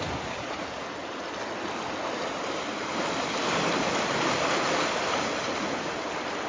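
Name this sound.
wind and waves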